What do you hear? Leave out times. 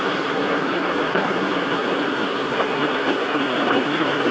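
Motorcycle riding at speed: a steady rush of wind noise with the engine's hum faintly beneath it, rising slowly.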